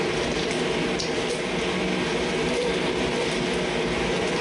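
Canned fruit cocktail in syrup sliding and squishing out of a tipped can into a plastic tub, with a few soft plops and taps of the can. Under it runs a steady hum.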